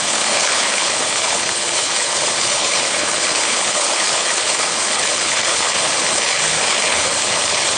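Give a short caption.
TIG welding arc with a tungsten electrode fusing thin metal plate without filler wire.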